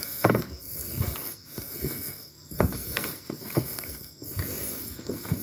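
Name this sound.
footsteps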